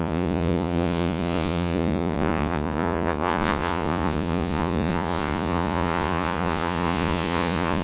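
Sea surf breaking and foam washing up the beach, steady and loud, with heavy wind buffeting the microphone.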